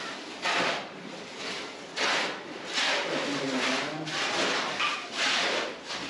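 Shovels scraping through a gravel and concrete mix on a floor, spreading it, in repeated strokes about once a second.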